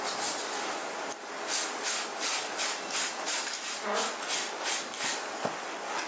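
A small handheld scrubber rubbing against shirt fabric in quick back-and-forth strokes, about three a second, starting about one and a half seconds in, as a stain is scrubbed out of the shirt.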